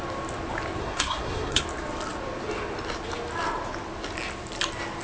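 Close-up chewing of a mouthful of food, with a few sharp clicks from the mouth scattered through it, over a steady low hum.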